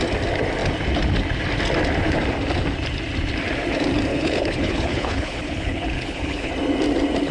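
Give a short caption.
Loaded bikepacking bike riding down a bumpy dirt singletrack, heard from a handlebar-mounted camera: a steady rush of wind on the microphone under a constant clatter of the bike and its bags rattling over the bumps.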